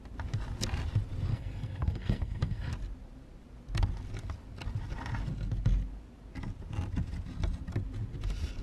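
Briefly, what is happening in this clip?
Fingers squeezing and crushing a piece of cured construction foam, giving quiet, irregular bursts of crisp crunching and crackling with short pauses between squeezes, a meringue-like crunch.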